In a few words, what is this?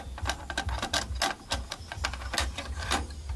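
cassette deck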